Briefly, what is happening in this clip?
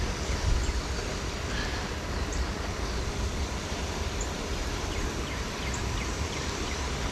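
Steady outdoor background noise by a river: an even hiss over a low rumble.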